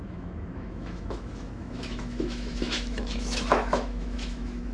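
Dishes and kitchen utensils clattering as they are handled, a run of short clinks and knocks with the loudest just before four seconds in, over a steady low hum.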